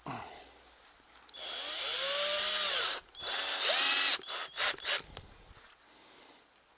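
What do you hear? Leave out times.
Power drill driving screws into a small wooden board in several runs.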